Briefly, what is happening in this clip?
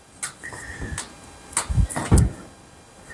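Sports shoes thumping and squeaking on a wooden floor as a table tennis player shadows the forehand drive, pushing off and shifting her weight from foot to foot.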